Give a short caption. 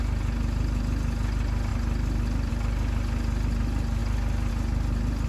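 Single-decker bus's diesel engine idling steadily, a deep rumble with a constant hum that does not change.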